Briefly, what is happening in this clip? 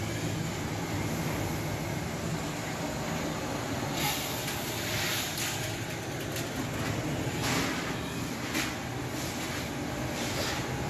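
Commercial laundry machinery running with a steady low mechanical hum.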